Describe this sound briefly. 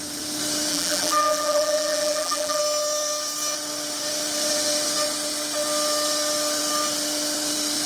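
CNC router spindle carving a relief pattern into wood: a high, steady whine over the hiss of cutting.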